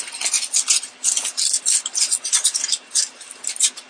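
Crinkled momigami paper crackling and rustling in quick, irregular bursts as it is handled between the fingers.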